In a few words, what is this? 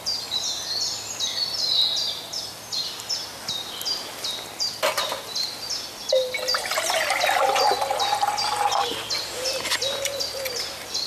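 frying bacon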